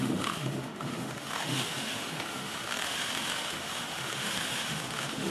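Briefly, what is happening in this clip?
Brompton bicycle chain being turned backwards through a plastic chain-cleaning tool filled with clean water, giving a steady whirring rattle of the chain over the tool's brushes and rollers.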